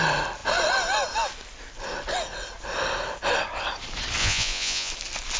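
A man gasping and breathing hard from the heat of spicy hot chicken ramen, with a short wavering voiced sound about half a second in. Near the end a paper napkin rustles against his face as he wipes his mouth and nose.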